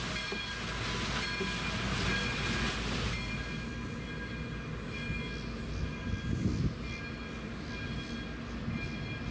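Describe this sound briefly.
Steam hissing from Santa Fe #3415, a 1919 Baldwin 4-6-2 Pacific steam locomotive, with a few faint steady high tones over the hiss.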